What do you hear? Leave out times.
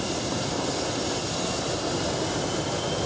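McDonnell Douglas MD-80-series airliner's rear-mounted jet engines running at the runway threshold: a steady roar with a high whine that dips in pitch and climbs again.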